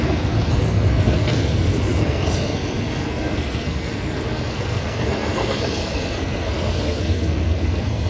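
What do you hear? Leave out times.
Double-stack intermodal freight train's loaded well cars rolling past close by: a steady, loud rumble of steel wheels on the rails, with clattering over the rail joints and occasional faint wheel squeal.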